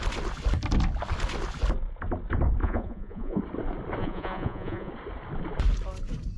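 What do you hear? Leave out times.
Wind buffeting the microphone and a string of knocks and thumps on a bass boat's deck as a hooked bass is fought at the boat's side.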